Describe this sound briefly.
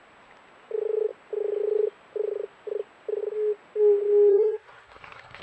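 White-tipped dove cooing: a run of low, hollow hoots, the last one drawn out. Faint rustling and ticking of leaf litter follows.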